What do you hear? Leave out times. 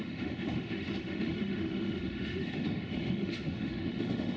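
Container freight train wagons rolling past, their wheels clicking rhythmically over rail joints.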